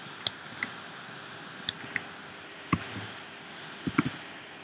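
Scattered clicks of computer keyboard keys being typed, irregular and sparse, the sharpest about two and a half seconds in, over a faint steady hiss.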